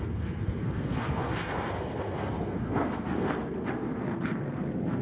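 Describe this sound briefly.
Jet engine noise from CT-155 Hawk trainer jets, with Rolls-Royce Turbomeca Adour turbofans, flying low past.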